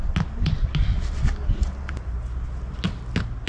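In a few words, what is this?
knocks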